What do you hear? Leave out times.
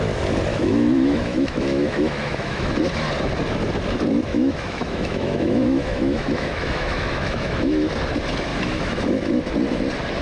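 Enduro motorcycle engine revving under throttle.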